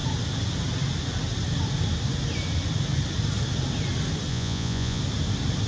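Steady outdoor background noise: a low rumble of wind on the microphone under a steady high hiss, with two faint, short falling chirps about two and three and a half seconds in.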